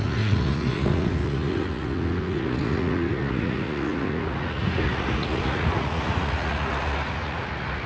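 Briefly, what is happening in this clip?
Jet engine noise of a Boeing 737-800 on final approach to land, its CFM56-7B turbofans at approach power.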